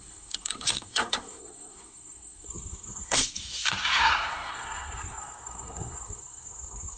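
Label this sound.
rifle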